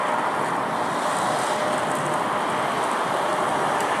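Douglas DC-3's twin Pratt & Whitney R-1830 radial engines running steadily, heard from a distance as the plane rolls along the runway with its tail up.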